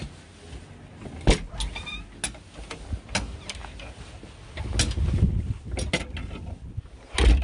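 A front door being unlocked and opened: a run of sharp metal clicks and knocks from the lock and handle, the loudest about a second in, then a low rumble and one more heavy knock near the end.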